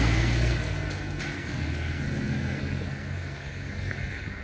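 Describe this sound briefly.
A car passing by on the road.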